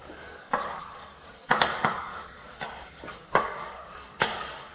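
Chalk writing on a blackboard: about six sharp taps spread over the few seconds, each followed by a short scratch of the chalk.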